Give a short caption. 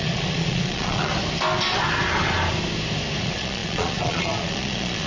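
Aluminium window sections clinking and knocking as they are handled, several times.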